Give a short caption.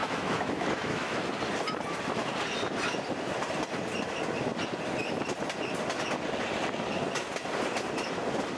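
Chepe passenger train running along the track, heard from one of its coaches: a steady rumble of steel wheels on the rails with rapid clicking.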